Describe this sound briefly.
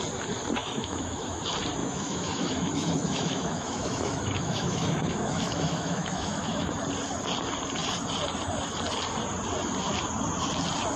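Insects chirring in a steady, high-pitched chorus.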